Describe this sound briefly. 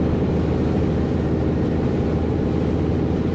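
Cabover Peterbilt 362 semi truck's diesel engine running steadily at highway cruise, with tyre and wind noise, heard from a camera mounted low on the outside of the truck.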